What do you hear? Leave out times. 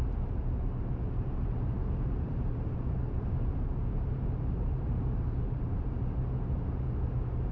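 Steady car driving noise heard from inside the cabin: engine hum and tyre and road rumble at highway speed, even throughout.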